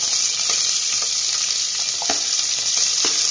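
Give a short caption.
Sliced onions dropping into hot oil in an aluminium pressure cooker and sizzling loudly and steadily.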